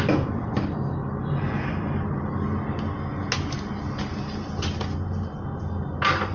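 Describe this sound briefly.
A few light knocks and clatters of a steel mixing bowl and a small plastic bowl being handled and set down on a wooden board.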